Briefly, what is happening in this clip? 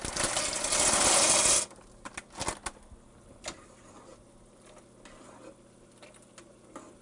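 Dry orecchiette pasta pouring from a plastic bag into a pot of boiling water.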